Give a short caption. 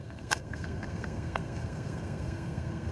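Zigzag wiggle wire being pressed by hand into a metal lock channel over greenhouse plastic, giving a few sharp clicks as it seats.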